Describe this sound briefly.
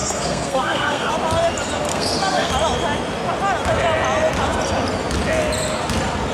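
Basketball bouncing on a hardwood court in a large echoing sports hall, with sneaker squeaks and players calling out.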